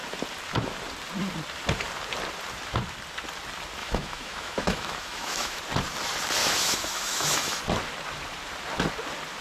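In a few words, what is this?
chopping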